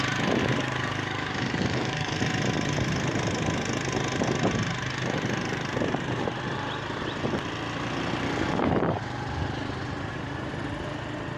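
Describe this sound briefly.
Motor vehicle running along a rough road, heard from on board: a steady engine hum and road noise.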